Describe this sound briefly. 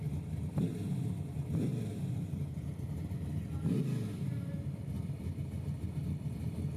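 Chevrolet Monte Carlo SS drag car's engine running at a loud, choppy idle.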